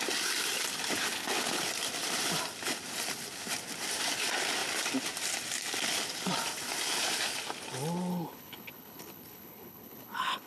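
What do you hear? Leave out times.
Dry grass and stalks rustling and crackling as hands push through and pull at them, in irregular bursts.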